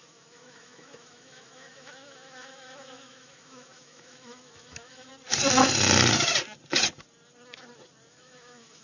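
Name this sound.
honeybees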